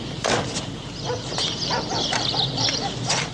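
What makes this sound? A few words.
car door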